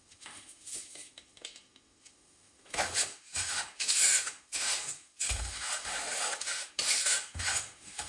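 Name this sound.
stirring saucepan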